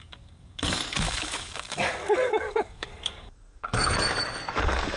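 Powder-actuated nail gun firing a yellow .22 blank and driving a steel nail through a cinder block: a sharp bang about half a second in, then the concrete breaking apart and pieces clattering. A second loud bang with breaking debris follows a few seconds later.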